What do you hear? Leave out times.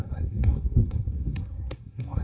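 Wind rumbling on the microphone, with a few sharp clicks and knocks as a metal tool is worked in the embers of an open wood fire pit. Faint high-pitched voices come and go.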